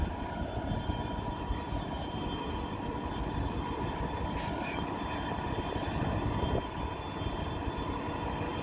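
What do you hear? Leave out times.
Pacific National 82 class diesel-electric locomotive (EMD 710 two-stroke diesel) hauling a freight train, its engine running with a steady whine above the rumble.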